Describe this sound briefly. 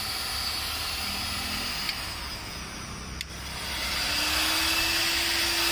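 Black+Decker heat gun blowing hot air, its fan motor whining steadily.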